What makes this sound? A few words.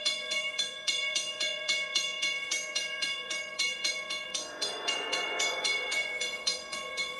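train horn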